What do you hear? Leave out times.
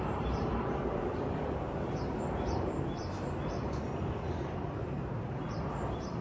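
Small birds chirping in short repeated bursts over a steady low background noise.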